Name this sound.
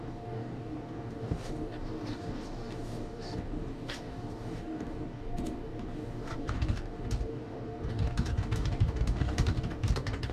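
computer keyboard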